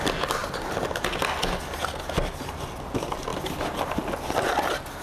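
Cardboard product box being opened by hand: the flap and a paperboard insert rustling and scraping, with many small crackles and clicks.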